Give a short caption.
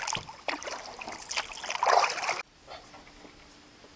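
Canoe paddling on calm river water.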